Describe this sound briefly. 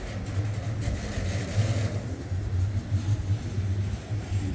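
Loaded Herzog freight cars of a CSX train rolling past: a steady low rumble of wheels on rail.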